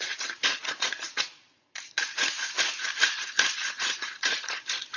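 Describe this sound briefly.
Hand-twisted salt and pepper grinders grinding seasoning: rapid ratcheting, gritty clicks.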